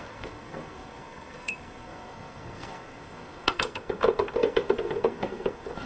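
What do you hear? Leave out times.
Metal clicks and clinks of a drill chuck, drill bit and hand tools being handled while a drill bit is changed on a mill-drill. Scattered single clicks come first.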